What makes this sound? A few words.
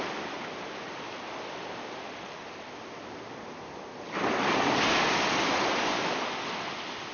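ocean waves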